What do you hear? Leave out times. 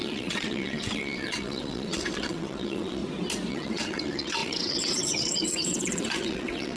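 Birds chirping now and then over a steady low hum.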